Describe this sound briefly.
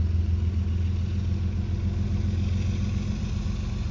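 Union Pacific diesel locomotives running with a steady low engine rumble as a freight train approaches and rolls past.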